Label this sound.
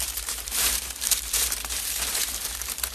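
plastic bag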